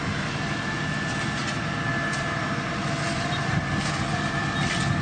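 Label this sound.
construction machine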